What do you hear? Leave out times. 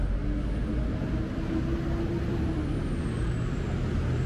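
Busy city street traffic: engines of passing vehicles and a steady low road rumble.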